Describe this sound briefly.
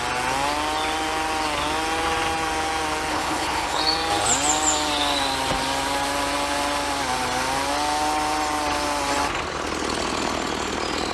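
Small electric gear motor whining as it spins a miniature post-hole auger into sand. Its pitch sags and recovers again and again as the auger loads.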